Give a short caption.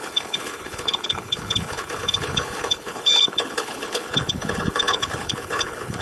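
Radiation dosimeter clicking out detected particles as irregular short, high beeps, some in quick runs.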